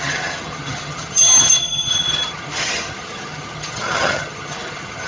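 A pair of 25-pound dumbbells knocking together twice in quick succession, about a third of a second apart, with a short high metallic ring after the clinks.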